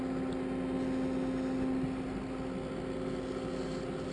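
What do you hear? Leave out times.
Electric toothbrush buzzing with a steady even pitch, held against pepper flowers to vibrate the pollen loose for hand-pollination.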